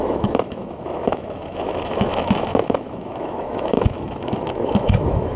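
Fireworks display: aerial shells bursting in a series of sharp bangs, roughly one a second, with a quick cluster of three or four bangs in the middle.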